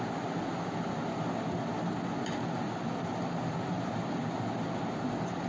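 Steady background hum and hiss of a running mechanical appliance, with one faint click about two and a half seconds in.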